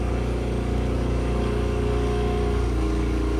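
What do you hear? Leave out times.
Small engine running steadily, from a motorised calf-milk feeding cart.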